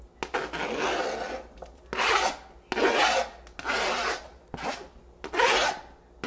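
Knife blade scraping across a plastic cutting board, pushing diced jalapeños off the board: a run of rasping strokes, about one a second.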